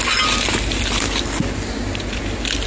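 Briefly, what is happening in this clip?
Metal snake hook and rake scraping and knocking among loose stones and dry debris.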